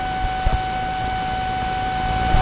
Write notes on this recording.
Looking at the Fountain at plaza level